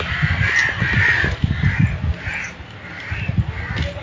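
Birds calling outdoors in a series of short, separate calls, about two a second. Low rumbles on the microphone come in the first half and again near the end.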